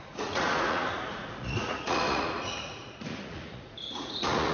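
Squash rally on a glass-walled court: the rubber ball cracks off rackets and walls about half a dozen times, each hit ringing briefly in the hall, with short high squeaks of court shoes on the wooden floor.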